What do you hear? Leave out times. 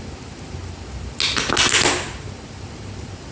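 Small plastic clicks and taps from handling a toy nail polish bottle and its fruit-shaped screw cap, in three quick bursts of several clicks.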